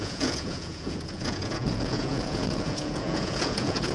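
Audi 80 quattro rally car driven hard on a snowy stage, heard inside the cabin: the engine runs under load, its pitch dropping just after the start, under a dense rush and crackle of snow and ice thrown against the body and underside.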